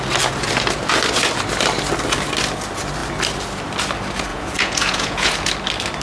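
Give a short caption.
Paper instruction sheets and a small plastic parts bag rustling and crinkling as they are handled, with many irregular crackles and light taps.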